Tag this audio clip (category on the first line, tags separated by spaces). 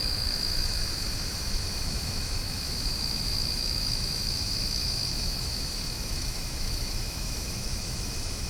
Sound effects > Natural elements and explosions
crickets night nature chirping insects bugs